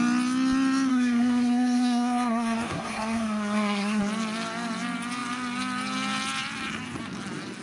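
Race car engines running hard at high revs, a steady drone that wavers slightly in pitch and fades as the cars move away near the end.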